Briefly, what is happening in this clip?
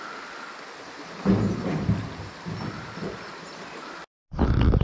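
Scattered knocks and rustles over quiet outdoor ambience.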